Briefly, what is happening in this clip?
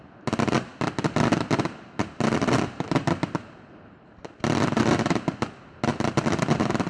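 Daylight fireworks display.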